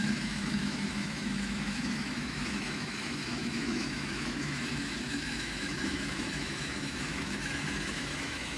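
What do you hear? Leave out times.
Battery-powered TrackMaster toy train engine running steadily, its small motor and gearbox whirring as it pulls a train of trucks around plastic track.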